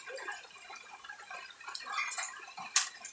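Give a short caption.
A few sharp clicks over faint background noise.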